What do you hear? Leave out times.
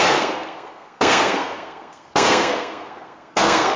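Gunshots at an indoor shooting range, each a sharp crack with a ringing echo off the range walls.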